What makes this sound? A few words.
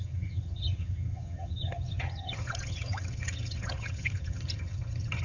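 fowl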